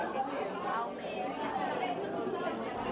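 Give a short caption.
Several people talking at once in a restaurant dining room, no single voice standing out.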